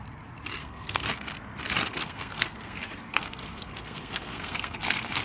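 Close-up crunching of thick hand-cooked potato crisps being chewed: a run of irregular, sharp crunches.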